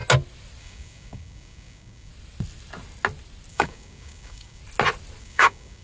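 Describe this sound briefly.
Scattered sharp clicks and knocks from handling small objects, with quiet between them.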